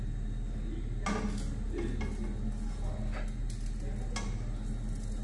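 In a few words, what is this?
frying pan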